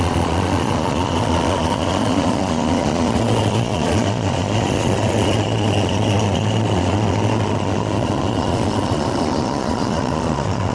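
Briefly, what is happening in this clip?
Diesel-electric locomotive hauling a passenger train away from a station at low speed, its engine drone getting louder as it approaches and passes close by.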